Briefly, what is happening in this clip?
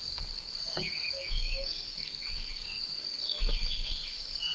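A steady high-pitched insect chorus of crickets or cicadas.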